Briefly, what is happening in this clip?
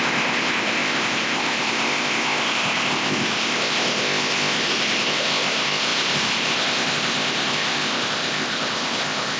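Ocean surf breaking along a beach: a steady, even wash of noise with no single wave standing out.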